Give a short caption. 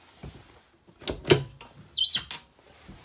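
Travel trailer cabinet door being handled: a few hard knocks.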